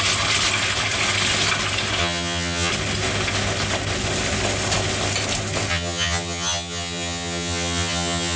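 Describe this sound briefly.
An egg sizzling and crackling in hot oil in a Buffalo 5-ply stainless steel wok.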